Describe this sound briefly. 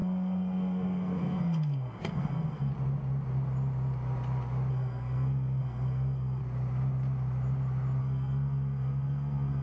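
Ferrari F355's V8 engine running under way, its note drifting slowly up and down with speed.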